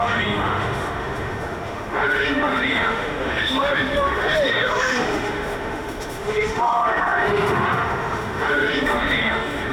The devotion towards the Passion of Jesus Christ has strong roots in Malta. When the Knights of St. John came to the Maltese Islands in 1530, they brought with them relics of the Passion, which helped to foster this devotion among the people.
Street procession, prayer amplified from inside the church, footsteps
(SD702, DPA4060)